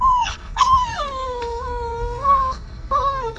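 Small dog whining: a brief rising whimper, then a long high whine that slides down in pitch and holds for about two seconds, followed by a few shorter whines near the end.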